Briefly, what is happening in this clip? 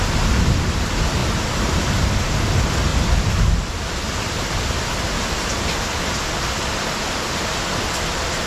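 Heavy thunderstorm rain pouring steadily.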